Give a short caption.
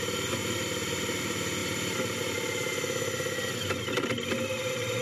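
Motorcycle engine running under way.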